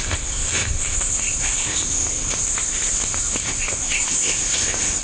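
Footsteps crunching and clicking over dry, cracked paddy soil, with a steady high-pitched hiss that cuts off near the end and a low rumble of wind on the microphone.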